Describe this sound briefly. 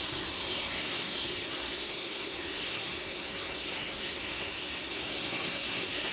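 Table saw running and cutting through a board, the blade hissing steadily through the wood over the motor.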